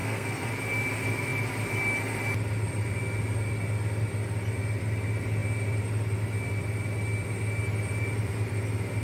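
Articulated four-wheel-drive tractor's engine running steadily under load while pulling a vertical tillage tool, heard from inside the cab as a loud, even low drone with a thin steady high whine. About two seconds in, the sound changes abruptly, the drone becoming stronger and the hiss above it dropping away.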